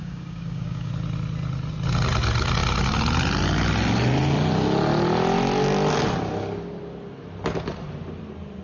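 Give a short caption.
Mercedes-AMG G63's twin-turbo V8 through a straight-through valvetronic exhaust with catless downpipes.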